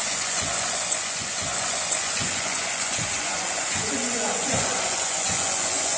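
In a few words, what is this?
filter press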